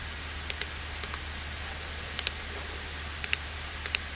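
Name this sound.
computer mouse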